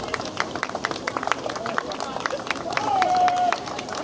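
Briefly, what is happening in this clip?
Marching footsteps of a parade column passing, mixed with spectators clapping in dense quick claps and crowd voices.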